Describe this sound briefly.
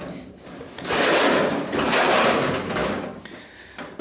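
Aviation snips cutting 26-gauge galvanized sheet steel in short clicking bites around a tight-radius round hole, using only a small part of the blades.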